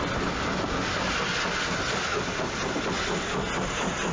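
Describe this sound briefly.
Passenger carriages of a steam-hauled train rolling past, their wheels clicking over the rail joints in a steady clatter, with a faint hiss of steam from the locomotive.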